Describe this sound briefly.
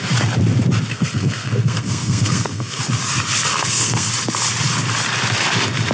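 Strong wind gusting over the microphone, a low buffeting rumble under a steady hiss. Through it come the rustles and short clicks of a rucksack and waterproof jacket being handled.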